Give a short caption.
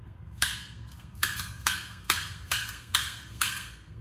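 Plastic toy gun clicking as its trigger is worked.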